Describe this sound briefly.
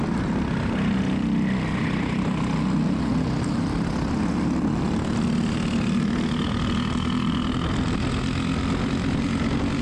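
Racing kart engine running hard at race pace, its buzzing note rising and falling repeatedly as the throttle opens and lifts through the corners, over a constant rush of wind and road noise.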